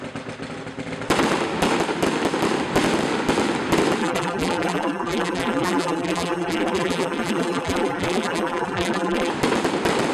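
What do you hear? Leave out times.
A 256-shot 20 mm salute firework cake (a 'tommy gun') firing.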